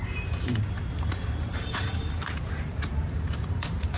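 Cabbage leaves crackling and snapping as they are pulled apart by hand, with metal bangles jingling on the wrists in a few short sharp clicks, over a low steady hum.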